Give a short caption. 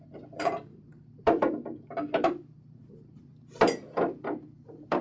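Clatter of dishes and kitchen things being handled, a few sharp knocks among lighter clicks, as coffee is made.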